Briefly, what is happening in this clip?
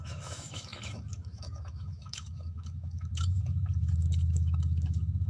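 Wet squishing and clicking of fingers mixing rice with kadhi on a steel plate, with chewing. A deep low rumble runs underneath.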